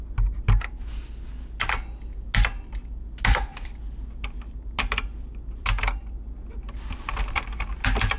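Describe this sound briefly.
Typing on a computer keyboard.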